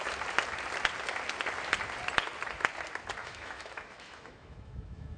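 A hall full of schoolgirls applauding, dense clapping that thins out and dies away about three and a half seconds in, leaving a faint low rumble.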